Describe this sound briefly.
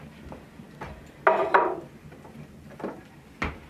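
A metal cup and kitchen pottery clinking and knocking as flour is scooped from a crock into an earthenware mixing bowl. The sound is a scatter of small clicks with a few louder ringing knocks.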